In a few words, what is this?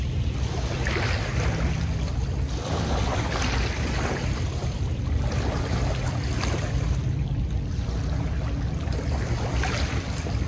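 lake waves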